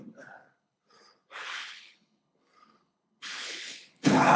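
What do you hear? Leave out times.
A man's breathing and mouth noises made while he signs: sharp exhalations, puffs of air and short breathy vocal sounds in irregular bursts, with silent gaps between them and no words.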